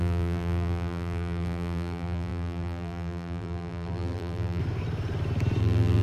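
An engine running steadily nearby, its hum growing a little louder near the end before cutting off suddenly.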